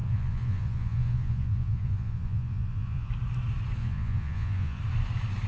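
Car driving in traffic, heard from inside the cabin: a steady, loud low rumble of engine and road noise.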